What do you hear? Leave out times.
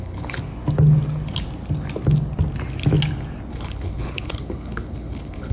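Large mass of sticky clear slime being stretched and kneaded by hand in a glass dish, giving wet squelches and scattered sticky pops.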